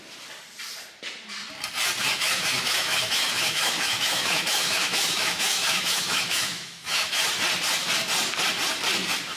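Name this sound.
saw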